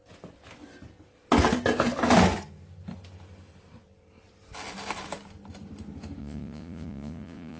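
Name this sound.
air fryer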